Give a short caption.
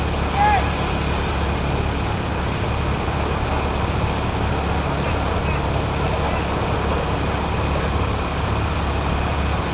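Steady background noise of an open ground: a constant low hum under a faint hiss.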